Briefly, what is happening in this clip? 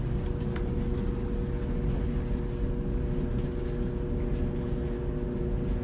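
Whirlpool WED5300VW0 clothes dryer starting up.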